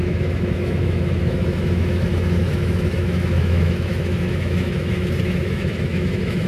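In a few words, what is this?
combine harvester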